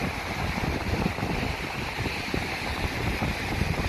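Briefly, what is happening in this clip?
Wind buffeting the microphone in gusts over the steady hiss of breaking surf.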